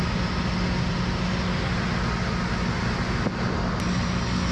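An engine running steadily at a constant speed: a loud, even drone with a strong low hum.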